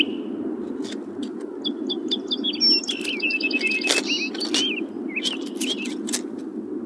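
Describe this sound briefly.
Songbirds singing.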